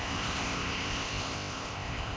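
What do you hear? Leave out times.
An ambulance drives along a street with its engine running and tyres on the road, heard as a steady rumbling traffic noise; its siren does not sound.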